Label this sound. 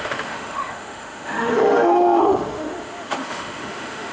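elephant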